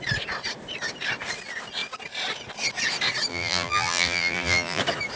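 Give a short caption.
Field rats squeaking in a wire-mesh cage trap, with the wire cages clicking and rattling as they are handled.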